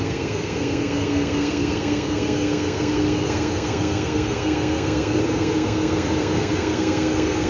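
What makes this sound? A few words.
electric locomotive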